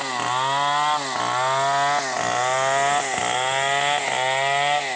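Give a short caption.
Petrol chainsaw cutting into a tree trunk.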